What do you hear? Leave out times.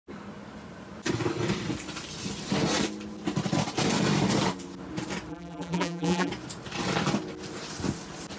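Unboxing: packing tape cut and pulled off a cardboard box, the flaps scraping.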